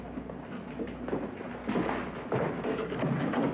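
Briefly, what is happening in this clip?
Scattered knocks and footsteps from people moving about a room.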